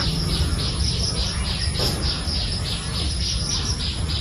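Outdoor ambience of rhythmic high chirping, about four chirps a second, over a steady low hum. It cuts off suddenly at the end.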